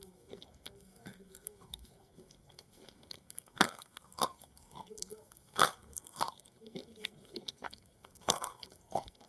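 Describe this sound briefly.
Close-up chewing and crunching of pieces of hard edible clay (china clay and slate pencils), a string of irregular sharp crunches with quieter mouth clicks between them.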